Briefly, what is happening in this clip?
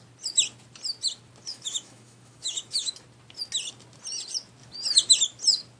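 Canary nestlings begging with rapid, high-pitched cheeps as the hen feeds them.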